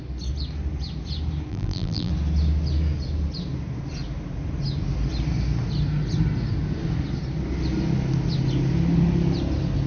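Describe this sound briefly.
Outdoor ambience: birds chirping in short, scattered calls over a low rumble that swells and fades several times.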